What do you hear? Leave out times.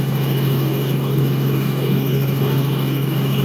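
Helicopter in steady flight heard from inside the cabin: a loud, constant low drone of engine and rotors with a thin steady high whine on top.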